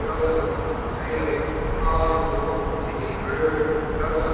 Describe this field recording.
Slightly outside Newcastle Central Station. Newcastle upon Tyne. Trains arrival and speakers call.